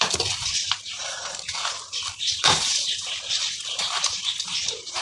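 A metal spoon turning a chicken ball through crushed cornflakes in a ceramic bowl, an uneven crunchy scraping, with one sharp clink of the spoon against the bowl about two and a half seconds in.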